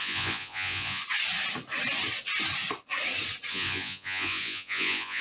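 Sticky lint roller rolled back and forth over a table mat: a regular rubbing, papery crackle, about two strokes a second.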